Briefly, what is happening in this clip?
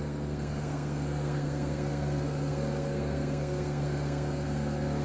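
Wood-Mizer band sawmill running.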